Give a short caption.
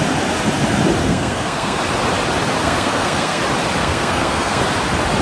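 The Merced River rushing over granite at the top of Nevada Fall: a steady whitewater rush, with a few low gusts of wind on the microphone.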